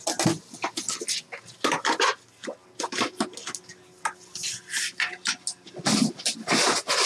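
Trading-card boxes and packaging being handled on a table: irregular rustles, scrapes and light knocks, loudest about one and a half seconds in and again near the end.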